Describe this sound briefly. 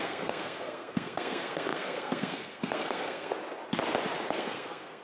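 Fireworks display: aerial shells bursting in quick succession.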